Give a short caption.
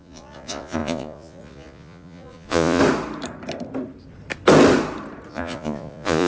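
Four loud gunshots on an indoor shooting range, each with a reverberant tail.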